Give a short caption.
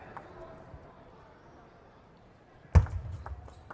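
Table tennis ball clicking a few times in a quiet hall.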